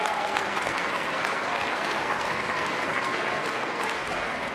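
Arena crowd applauding: steady clapping that eases off near the end.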